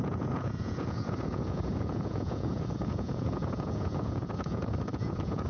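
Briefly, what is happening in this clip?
Steady wind rushing over the microphone from a moving vehicle's open window, over the low rumble of the vehicle driving.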